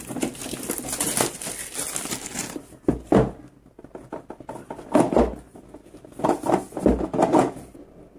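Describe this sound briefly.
Clear plastic shrink-wrap being torn and peeled off a cardboard box, a long stretch of crinkling and tearing with scratchy clicks.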